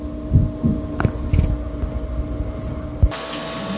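Creality CR6-SE 3D printer running its automatic bed leveling: a faint steady hum of its fans and motors with a few soft knocks and one sharp click. About three seconds in, the hum cuts off to a quieter background.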